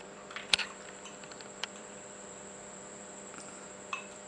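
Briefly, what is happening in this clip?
A steel spoon and a glass jar clink against a drinking glass as a lemon-spice paste is scraped from the jar into the glass.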